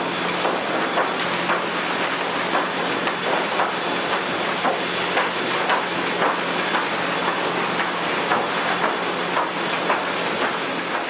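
Sawmill chain transfer conveyors running with sawn wooden boards on them: a steady machine din over a constant low hum, with sharp clattering knocks about twice a second.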